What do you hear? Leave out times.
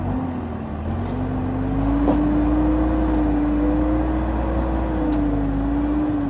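Diesel engine of a JLG G5-18A compact telehandler running and revving up and down as its grapple bucket works the dirt. The engine note climbs and sags as the hydraulics take load.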